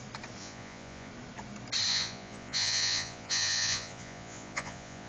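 Small stepper motor, powered by chopper amplifiers, running in three short high-pitched bursts of about half a second each, starting about one and a half seconds in. A single sharp click comes near the end.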